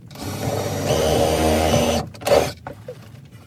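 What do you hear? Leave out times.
Cordless drill driving a screw into a wooden bin.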